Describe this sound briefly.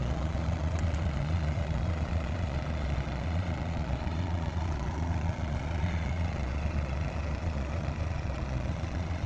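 JCB backhoe loader's diesel engine running steadily while its front bucket loads soil into a tractor trolley.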